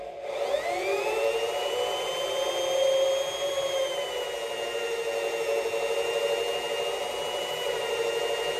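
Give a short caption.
Electric drill running, with a twist bit boring into painted sheet metal.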